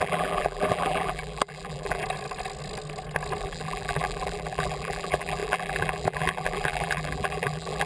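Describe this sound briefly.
Mountain bike rolling over a rough gravel and rock fire road, heard from a camera clamped to the handlebar: a steady rumble of tyres and wind on the microphone, with frequent clicks and knocks as the bike and camera mount jolt over the bumps.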